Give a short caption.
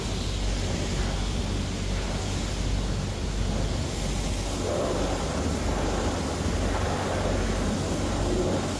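Steady rushing hiss of a self-service car wash's high-pressure spray, with a low hum from the wash bay's pump underneath.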